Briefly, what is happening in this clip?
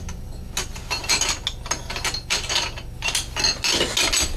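Irregular clicks, taps and short rustles of small objects being handled on a wooden table.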